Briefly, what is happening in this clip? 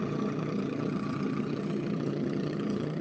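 Single-cylinder Predator 212cc minibike engine running steadily under throttle at cruising speed.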